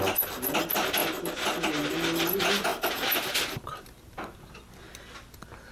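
A hand file rasping on the edge of a pure gold tube bangle in quick back-and-forth strokes, stopping about three and a half seconds in, followed by a few faint ticks.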